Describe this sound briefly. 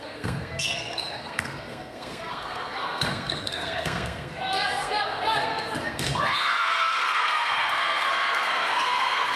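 Indoor volleyball rally: the ball is struck several times amid players' shouts.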